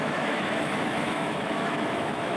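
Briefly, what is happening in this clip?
SNCB class 27 electric locomotive pushing a rake of double-deck coaches past at close range. Its wheels, running gear and traction equipment make a steady, loud running noise with a faint constant hum.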